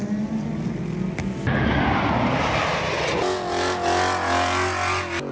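Car engines held at high revs during burnouts with tyres spinning, in short segments that change abruptly. About one and a half seconds in comes the loudest part, a harsh hissing stretch with falling pitch, before steady engine tones return.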